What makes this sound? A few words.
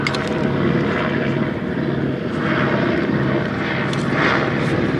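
engine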